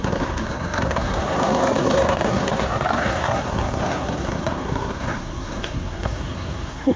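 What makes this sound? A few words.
skateboard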